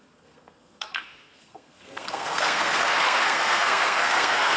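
Snooker balls clicking sharply as the cue ball is struck and makes contact about a second in, with a smaller click soon after. An arena audience then breaks into applause for the pot, building quickly and holding.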